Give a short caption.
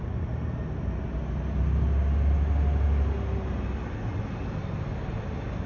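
Steady city road traffic noise.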